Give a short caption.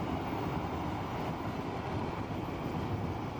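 Pertamina railway tank wagons of a freight train rolling past close by: a loud, steady noise of steel wheels running on the rails.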